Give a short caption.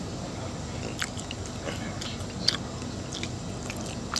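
A person chewing a mouthful of pizza close to the microphone, with scattered soft clicks and smacks of the mouth over a steady low hum.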